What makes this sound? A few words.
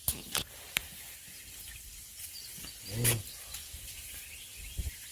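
fishing rod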